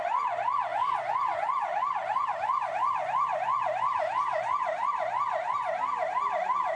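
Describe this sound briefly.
Fire engine sirens sounding.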